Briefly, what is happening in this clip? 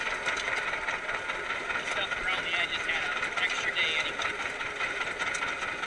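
Vintage John Deere tractor engine running steadily under way, heard from the operator's seat.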